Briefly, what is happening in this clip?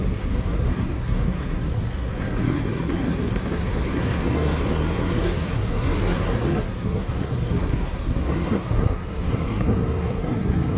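Dirt bike engine running while riding a rough gravel track, recorded on the bike under a dense low rumble of ride and wind noise.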